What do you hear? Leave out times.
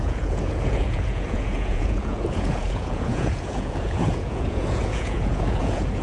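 Steady rush of a shallow creek flowing over gravel, with a heavy low rumble of wind buffeting the microphone.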